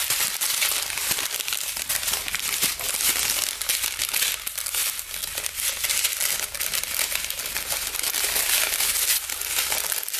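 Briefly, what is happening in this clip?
Clear plastic packaging and small plastic bags of diamond-painting beads crinkling almost continuously as they are handled.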